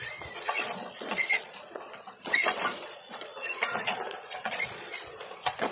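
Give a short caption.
Hand-pushed nail weeder working dry, cloddy soil: its nails and steel wheels scratch and rattle through the ground with irregular scraping and clicks.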